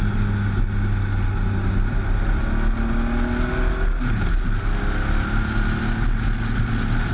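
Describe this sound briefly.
Motorcycle engine running under load over a steady rush of wind.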